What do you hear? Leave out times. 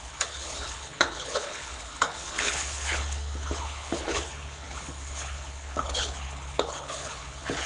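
Ground spice paste with leaves frying in oil in a wok, sizzling steadily while a spatula stirs it, with irregular clicks and scrapes of the spatula against the wok. The paste is being sautéed until fragrant.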